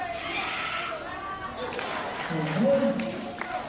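Basketball dribbled on an outdoor concrete court: a run of sharp bounces in the second half, mixed with the voices of players and spectators.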